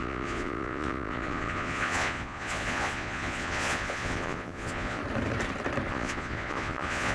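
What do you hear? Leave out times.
Toilet paper and a thin cardboard box rustling and crinkling on and off as a baby grabs and pulls at them, with occasional small taps.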